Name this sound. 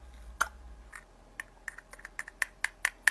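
clicks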